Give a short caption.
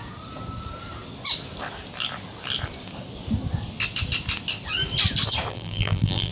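Small birds chirping, a scatter of short high calls that dip in pitch.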